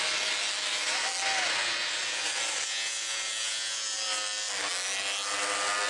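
Several small youth 206-class snocross sleds racing together, their engines buzzing at high revs, with pitches rising and falling as the riders work the throttle.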